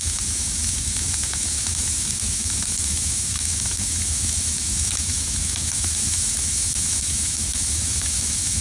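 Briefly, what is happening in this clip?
Split firewood burning in an open wood stove firebox.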